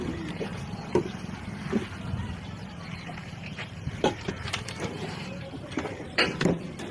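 Concrete paver blocks and plastic paver moulds knocking as they are set down on a table by hand: a handful of sharp clacks a second or two apart, the loudest a quick double knock near the end.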